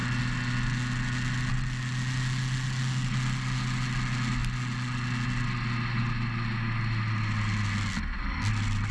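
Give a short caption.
Motorcycle engine running at road speed, heard from the riding bike, with wind rushing over the microphone.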